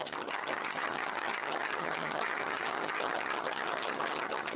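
An audience applauding steadily, stopping abruptly near the end.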